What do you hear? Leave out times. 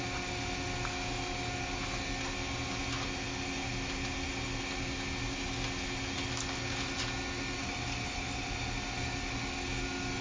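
Steady mechanical hum of running machinery, several held tones over a low rumble.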